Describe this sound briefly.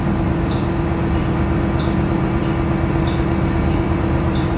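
Cummins L9 diesel engine of a 2021 Nova LFS transit bus running steadily under a faint, regular ticking.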